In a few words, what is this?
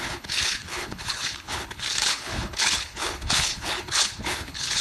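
food chopper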